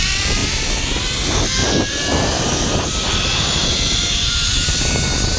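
Zipline trolley's pulleys whining along the steel cable during a ride, the whine rising in pitch as the rider gains speed and then holding steady, over a continuous low rush.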